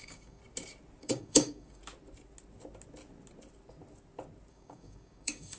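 Small metallic clicks and taps of a Torx precision screwdriver working a pocket-clip screw on a folding knife. A run of faint quick ticks falls in the middle, and louder clacks come about a second in and again near the end.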